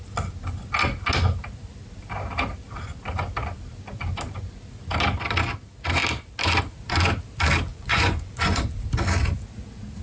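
Metal collar being screwed by hand onto the threaded steel tube end of an antique nail puller: a run of short, faint metal-on-metal scrapes as the threads turn, about two a second.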